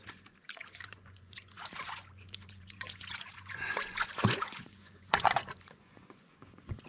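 River water sloshing and splashing as a payara held on a lip grip is lowered over a boat's side and released, with two sharper splashes about halfway through.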